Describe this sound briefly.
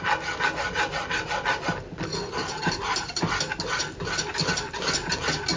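Wire whisk scraping rapidly and continuously against the bottom and sides of a small metal saucepan, beating a thick, creamy Alfredo cheese sauce. There are a few brief pauses in the whisking.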